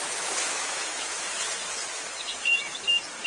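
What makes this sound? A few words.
bird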